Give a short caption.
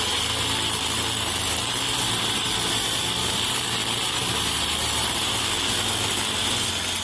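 Four-stroke backpack brush cutter with a nylon-line trimmer head running steadily under load, cutting grass, with a high whine from the spinning line.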